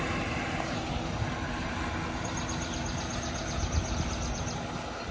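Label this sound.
ambience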